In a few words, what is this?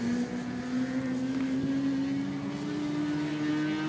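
motorcycle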